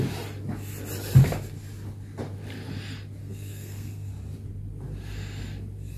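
Rustling of a blanket being smoothed over a bed by hand, a soft swish every second or so, over a steady low hum. A single dull thump comes about a second in.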